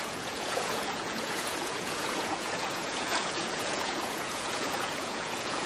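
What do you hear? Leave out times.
Steady rushing and trickling of water in an aquarium, with small irregular splashes.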